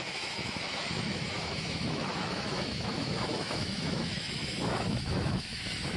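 Zipline trolley running along the steel cable during a ride, a steady whirring rush mixed with wind on the microphone, swelling about five seconds in.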